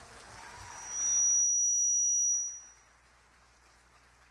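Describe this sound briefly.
Theatre audience applauding.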